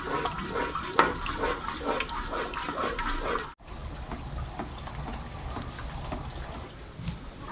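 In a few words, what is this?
tap water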